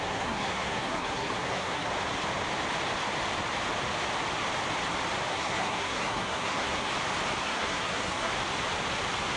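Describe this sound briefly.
Heavy wind and road noise buffeting a car-mounted camera, over the engine notes of tuned turbocharged cars accelerating hard side by side.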